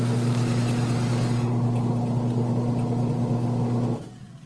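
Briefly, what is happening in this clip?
Sharp single-tub washing machine's wash motor running on test, driving the tub pulley through a new M26 V-belt. A loud steady hum.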